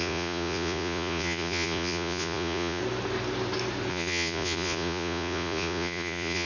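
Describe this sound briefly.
Vegetable peeler scraping the skin off a cucumber.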